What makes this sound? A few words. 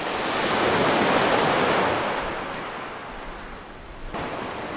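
ocean waves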